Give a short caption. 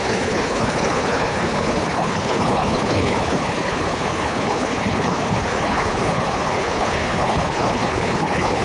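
Overflowing, muddy stream rushing over and around rocks: a steady, continuous rush of water.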